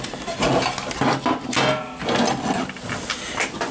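Amstrad 901 CB radio's case cover being worked loose and lifted off by hand: a string of clicks, knocks and scrapes, loudest a little under two seconds in.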